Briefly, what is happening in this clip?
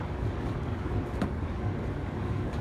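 Automatic flexo printer slotter die cutter running for carton-box production: a steady, loud mechanical rumble of its rollers and sheet feed.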